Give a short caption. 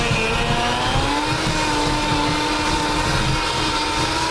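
Electric hand mixer running steadily as its beaters work softened cream cheese until creamy.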